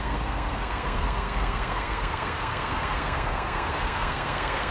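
River water rushing, a steady, even sound with no breaks.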